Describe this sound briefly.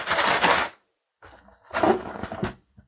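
Hands squeezing and rubbing a rubber balloon, two short bursts of noise.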